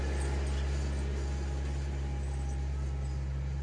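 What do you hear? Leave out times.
Kioti compact tractor's diesel engine running steadily while the front-end loader works.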